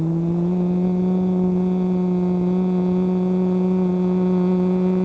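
A man's steady closed-mouth hum on one held pitch, breathed out in a yogic breathing exercise; it starts abruptly, rises slightly in pitch at first, then holds level.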